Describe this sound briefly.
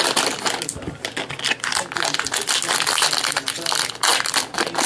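Foil trading-card pack wrappers crinkling and rustling as they are handled and opened by hand, an irregular crackle.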